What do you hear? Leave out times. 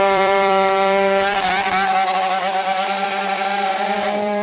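Boston Dynamics WildCat quadruped robot's on-board combustion engine running at a steady high pitch.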